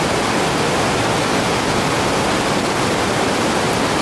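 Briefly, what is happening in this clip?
Torrential rain pouring down, a dense steady hiss of heavy rainfall.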